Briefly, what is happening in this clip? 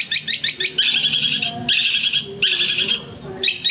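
Long-tailed shrike (cendet) singing.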